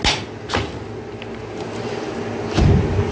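Aluminium side window of a 1996 Blue Bird school bus being worked by its red latch bar: short sharp metal clicks and knocks as the latch is lifted and the sash moved. There are two light clicks about half a second and half a second in, a heavier knock about two and a half seconds in, and another click just before the end.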